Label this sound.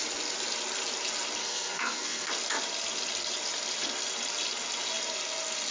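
faucet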